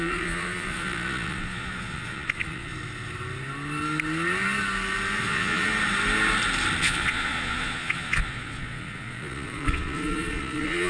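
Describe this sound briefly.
Snowmobile engine heard on board while riding, its pitch repeatedly climbing and dropping as the throttle is opened and eased off, over a steady rushing noise, with a few short sharp clicks.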